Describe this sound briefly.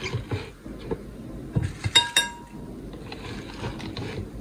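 Fresh coriander leaves rustling as they are pushed by hand into a plastic blender cup.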